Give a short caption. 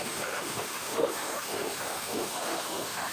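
Pressure-washer jet spraying water against a car's wheels and lower body panels, a steady hiss of spray.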